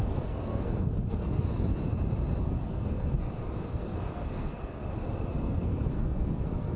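Honda Pridor 100cc motorcycle riding along with its engine running, under a steady rush of wind on the microphone.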